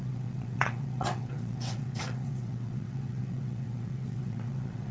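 Steady low hum with a few faint clicks of small parts being handled, between about a half and two seconds in.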